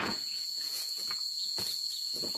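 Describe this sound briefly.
Insects chirping in one steady, high, unbroken note.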